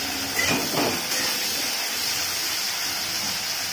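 Flat beans sizzling steadily as they fry in hot mustard oil in a steel kadai.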